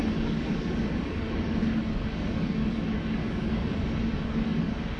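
Electric mobility scooter travelling along a paved path: a steady motor hum over a low rumble, the hum easing briefly near the end.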